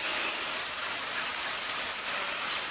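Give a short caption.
Steady chorus of crickets trilling in two high bands.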